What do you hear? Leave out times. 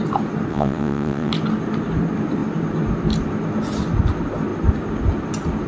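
Close-up chewing and wet mouth sounds of a person eating rice and chicken curry by hand, with soft squelches as fingers mix the food on the plate and scattered small clicks, over a faint steady low hum.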